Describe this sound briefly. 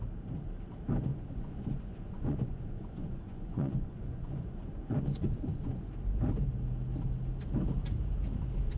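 Rain on an Acura MDX's windshield, heard inside the cabin.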